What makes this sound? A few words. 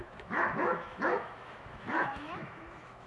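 dog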